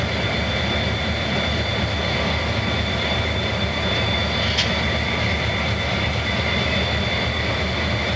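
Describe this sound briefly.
Steady low rumble of EMD F-unit diesel locomotives running.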